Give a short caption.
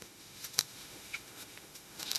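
Small packaging handled by hand: a few sharp taps and clicks of cardboard cards.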